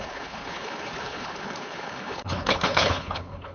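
Fast stream rushing over rocks; about two seconds in it gives way to an excavator's hydraulic rock breaker hammering stone in rapid blows over the steady hum of the machine.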